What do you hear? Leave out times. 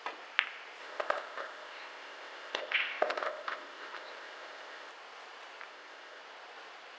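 Pool balls clicking.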